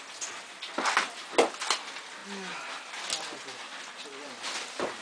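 Two sharp knocks close together about a second in, followed by low, quiet voices talking in a room.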